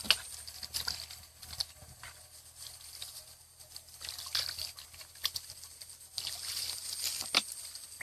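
Scattered small splashes and sloshes of hands groping through shallow muddy water while catching fish by hand, irregular and fairly quiet, over a faint steady high-pitched tone.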